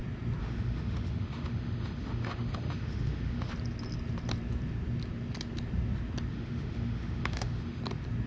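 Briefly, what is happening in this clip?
Cat eating from a food bowl.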